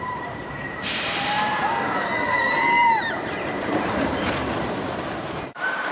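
Steel roller coaster train rushing past with a rumble, riders screaming as it goes by. A sharp hiss lasts about half a second near the start of the pass.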